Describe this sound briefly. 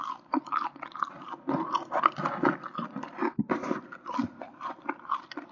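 Close-miked chewing of McDonald's french fries, with many small, irregular crisp crunches.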